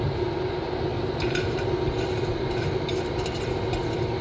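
Silicone spatula stirring and scraping chopped cashews across a dry ceramic nonstick frying pan, a light scratchy clatter starting about one and a half seconds in, over a steady low hum.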